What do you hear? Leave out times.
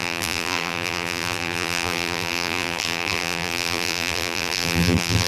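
Black plastic parcel wrapping crinkling and tearing as it is cut open with scissors, with many scattered sharp clicks and snips.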